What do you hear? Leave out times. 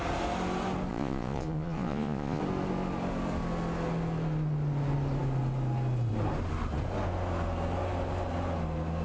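Lancia Delta Integrale rally car's engine heard from inside the cockpit, driven hard on a test stage. The revs climb and drop again and again through gear changes and lifts for corners, over a constant din of road noise.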